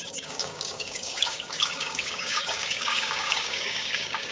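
Watermelon juice pouring in a steady stream from a glass measuring cup into a large, empty soup pot and splashing on its bottom. The splashing eases off near the end.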